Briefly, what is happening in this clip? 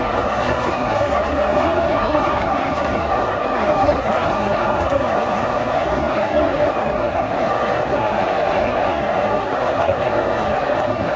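Heritage 1500 V DC electric train running: a steady whine from the traction motors that rises slowly in pitch as the train gathers speed, over a continuous low rumble of the running gear.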